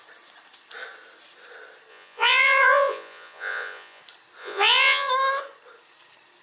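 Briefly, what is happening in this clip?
Black-and-white domestic cat meowing.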